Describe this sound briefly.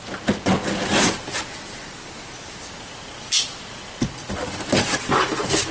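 Cardboard shipping box being opened by hand: intermittent rustles, scrapes and knocks as the flaps are pulled apart.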